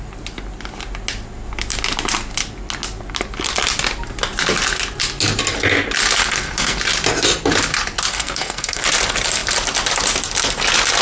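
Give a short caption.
Metallized anti-static bag crinkling and crackling as it is handled and opened to take out a circuit board.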